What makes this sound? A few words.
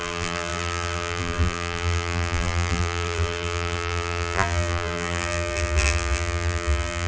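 excavator engine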